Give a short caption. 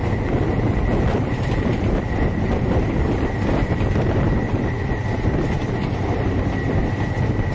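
Bangladesh Railway passenger train running at speed, heard from an open coach doorway: a steady loud rumble of wheels on rails, with a constant high-pitched tone over it.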